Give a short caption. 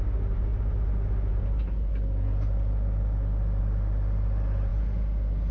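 Diesel engine of a John Deere 60G mini excavator running steadily, with a few sharp knocks.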